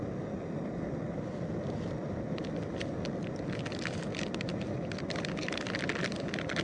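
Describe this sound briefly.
Primus Omnifuel stove burner running steadily under a Trangia coffee kettle.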